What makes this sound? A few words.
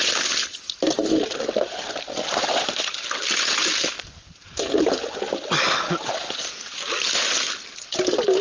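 water pouring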